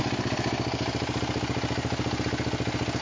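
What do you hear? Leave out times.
Yamaha Raptor 700R's fuel-injected single-cylinder four-stroke engine idling steadily through a GYTR aftermarket exhaust.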